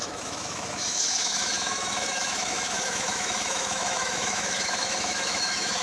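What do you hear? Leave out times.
Homemade circular saw bench ripping a log lengthwise: a steady, loud rasping cut of blade through wood. The sharper, hissing edge of the sound drops out and comes back abruptly several times.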